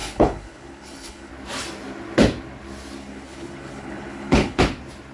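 Hammer knocking on flooring planks to tap them into place: a knock, another about two seconds later, then two quick knocks near the end.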